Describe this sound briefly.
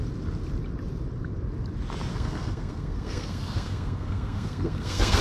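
Wind buffeting the microphone: a steady low rumble.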